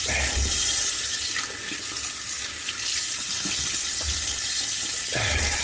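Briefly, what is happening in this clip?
Tap running into a bathroom sink while water is splashed onto the face to rinse after a shave.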